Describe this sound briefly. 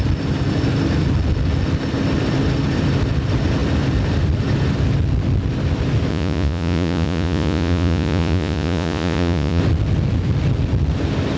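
Turbine-powered offshore powerboat running at high speed: a steady engine sound with a faint high whine over the rush of water and wind.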